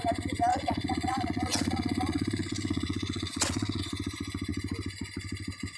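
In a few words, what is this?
motorcycle engine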